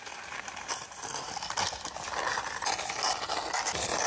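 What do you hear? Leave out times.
Small plastic wheels of a toy CNG auto rickshaw rolling and scraping along a rough concrete wall top as it is pushed by hand, a gritty crackle with scattered clicks. It grows louder as the toy comes close.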